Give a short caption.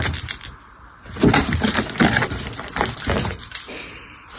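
Metal jingling from the collar of a French bulldog puppy as it runs and pounces on carpet. The jingling comes in four bursts, with dull thumps from its body and paws.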